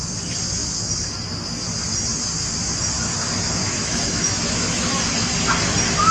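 Steady high-pitched chorus of forest insects. Near the end, one short call rises and falls in pitch.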